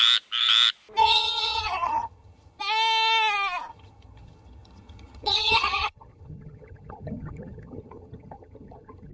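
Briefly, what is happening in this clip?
A run of animal calls.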